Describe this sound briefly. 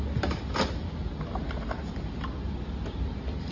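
Cardboard packaging and paper inserts being handled, with a few short knocks and scuffs.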